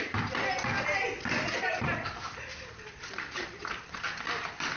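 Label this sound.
basketball game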